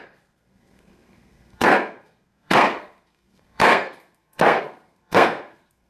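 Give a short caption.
Plastic packing bubbles popping one at a time as a child stamps on them.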